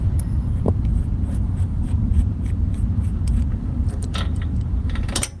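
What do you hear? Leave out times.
Steel roller chain clinking and jangling as it is handled by hand, with scattered sharp metallic clicks.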